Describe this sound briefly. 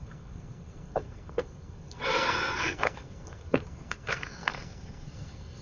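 Footsteps on a concrete doorstep.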